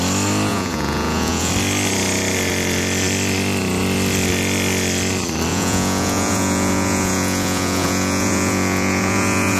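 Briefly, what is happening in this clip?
Gas string trimmer's small engine running steadily at high speed, its pitch dipping briefly several times as it cuts roadside grass.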